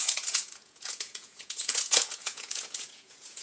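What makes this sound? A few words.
card pack wrapper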